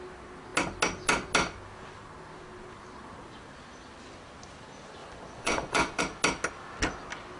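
Knocking on a wooden front door: four sharp raps, a pause of about four seconds, then five more, followed by a single fainter click as the door is opened.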